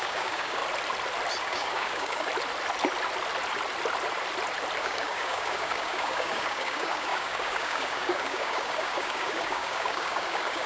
成功里, 埔里鎮, Nantou County - Upstream
stream, Upstream
Zoom H2n MS+XY
Nantou County, Taiwan, 20 April 2016